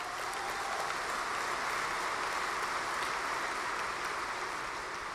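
A large audience applauding, faint, swelling and then fading away.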